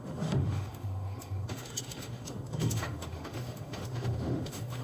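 Light clicks and knocks of hands handling the fuel hoses and fittings on top of a truck's fuel pump sending unit, over a low, pulsing background hum.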